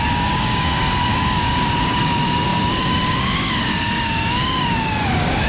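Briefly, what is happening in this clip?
FPV quadcopter's electric motors and propellers whining at a steady pitch over a rough rush of air.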